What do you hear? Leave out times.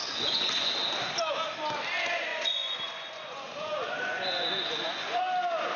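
Echoing din of a large hall during indoor volleyball: many voices calling and shouting, mixed with sharp slaps of volleyballs being hit and bouncing.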